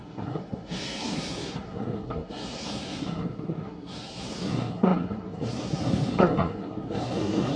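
Steam locomotive working slowly while shunting a goods train: regular exhaust chuffs, about one every second and a half, over the rolling rumble of wagons, with a few sharp metal clanks in the second half.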